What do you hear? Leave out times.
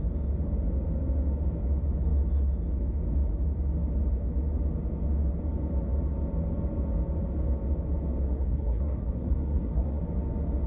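Diesel railcar running along the line, heard from the driver's cab: a steady low rumble of engine and wheels with a faint hum above it and a few light ticks in the latter half.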